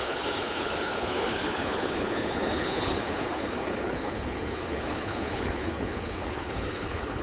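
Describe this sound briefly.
Boeing 767-300F's jet engines spooling up to takeoff power.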